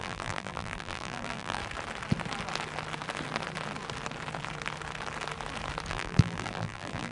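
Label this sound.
football kick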